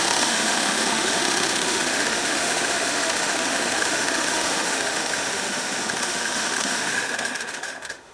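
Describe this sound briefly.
Singer 99K electric sewing machine running at speed, stitching through fabric.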